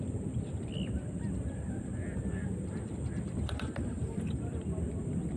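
Outdoor ambience by still water, with a steady high hiss and a few faint bird chirps. About three and a half seconds in come three sharp clicks in quick succession.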